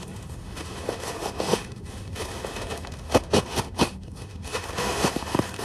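A stick poking and jabbing at an air-filled plastic packing item, crinkling the plastic, with a cluster of sharp taps around the middle. The jabs only punch small holes in it rather than popping it.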